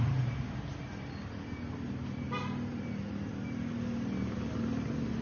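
Street traffic: a vehicle running steadily nearby, with one short horn toot near the middle.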